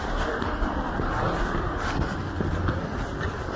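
Street ambience heard while walking on a wet pavement: a steady muffled hiss with a few sharp ticks, the strongest about a second and about two seconds in.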